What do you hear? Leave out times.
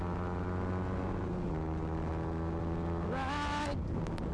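Onboard sound of a Yamaha motorcycle engine under way, its pitch climbing in long sweeps as the rider accelerates and dropping back when he eases off or shifts, several times over.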